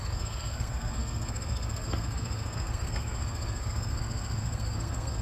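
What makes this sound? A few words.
cricket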